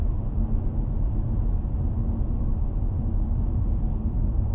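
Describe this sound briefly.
Steady interior noise of a BMW 730d saloon cruising at speed: tyre and road noise with the 3.0-litre straight-six diesel running, and a steady low hum.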